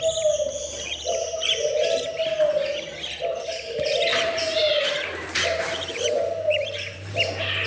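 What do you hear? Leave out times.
Budgerigar chicks chirping and squeaking in the nest box, many short high calls throughout.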